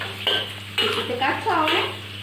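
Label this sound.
wok stir-frying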